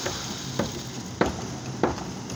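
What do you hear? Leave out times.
Hand concrete work: wet concrete sloshing and being shovelled.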